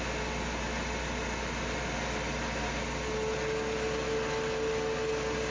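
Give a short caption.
KATO NK-3600 truck crane's diesel engine running steadily under load while hoisting a heavy tunnel boring machine part.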